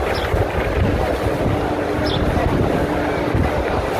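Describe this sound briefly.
Wind buffeting the microphone in uneven gusts, over a background murmur of many people's voices.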